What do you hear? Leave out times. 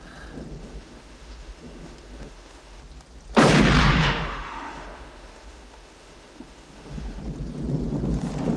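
Heavy rain with rumbling thunder.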